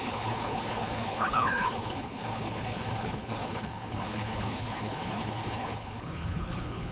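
Camcorder soundtrack of an SUV rolling slowly past on a park road: a steady engine hum under outdoor background noise, with a brief high falling squeal about one and a half seconds in.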